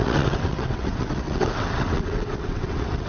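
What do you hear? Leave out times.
Storm wind and heavy rain buffeting a helmet-mounted camera's microphone: a loud, unbroken rush heaviest in the low rumble.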